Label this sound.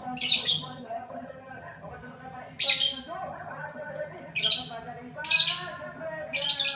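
lovebird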